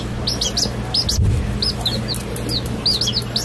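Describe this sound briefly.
A brood of week-old chicks peeping, a dense stream of short, high chirps that fall in pitch.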